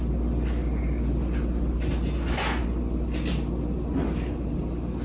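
A steady low hum with a few faint knocks and clicks over it, the clearest one close to two and a half seconds in.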